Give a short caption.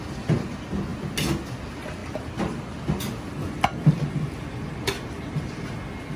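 Metal ladle scooping food in a steel wok, with irregular clanks and knocks against the pan over steady background noise.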